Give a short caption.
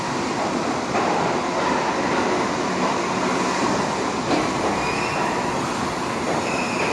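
R68 subway train pulling out past the platform: a steady rumble of steel wheels on rail, with a few short wheel squeals and clicks over the rail joints.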